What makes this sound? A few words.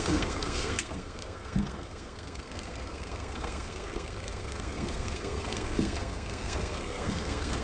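boat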